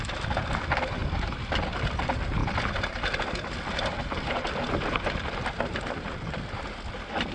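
Mountain bike ridden fast down a rough dirt trail: wind rumbling on the microphone over the steady noise of the tyres on the ground, with the bike rattling in many small clicks and knocks.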